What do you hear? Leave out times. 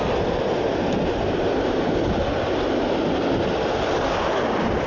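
Ocean surf breaking and washing in shallow water, swelling and easing wave by wave, with wind buffeting the microphone.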